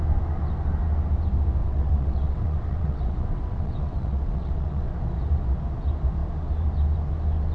hoscheid, sound sculpture, lauschinsel - hoscheid, sound sculpture lauschinsel
a second recording of the same place, here with a new headphone application that is attached to the wooden tubes of the installation.
Projekt - Klangraum Our - topographic field recordings, sound sculptures and social ambiences